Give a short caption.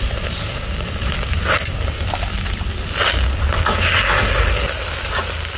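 Black pork belly sizzling on a wire grill over a coal-briquette fire, with scattered sharp clicks of metal tongs on the grill wire.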